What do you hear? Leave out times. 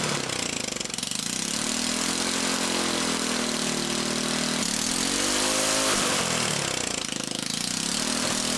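Briggs & Stratton single-cylinder small engine running on a nitromethane fuel blend, with its ignition timing set well advanced.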